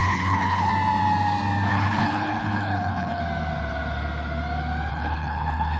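Fire engine's siren wailing as the truck drives away: one slow fall in pitch over about four seconds, then a climb back up, over a steady low rumble.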